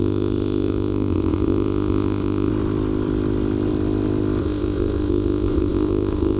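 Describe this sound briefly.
A 2002 Honda XR200's single-cylinder four-stroke engine running steadily at an even pace.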